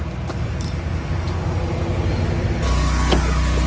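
Steady low rumble of road traffic, which grows louder about three seconds in, with a few faint clicks.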